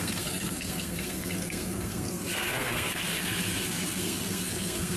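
Potato pieces frying in hot mustard oil, a steady sizzle with light crackling that swells about halfway through.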